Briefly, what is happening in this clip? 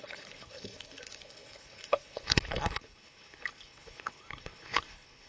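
Seawater sloshing and gurgling around a camera in a waterproof housing as it moves at and under the surface, broken by several sharp knocks and splashes.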